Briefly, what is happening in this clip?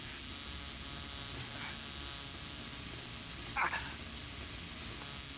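Electric tattoo machine running with a steady high-pitched buzz while the needle works on skin.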